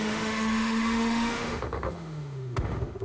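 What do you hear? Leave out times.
Turbocharged Suzuki Swift Sport engine revving again and again, its pitch climbing and falling.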